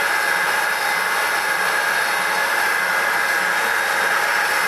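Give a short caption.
Electric starter motor turning the rotor of a J34 turbojet cutaway model.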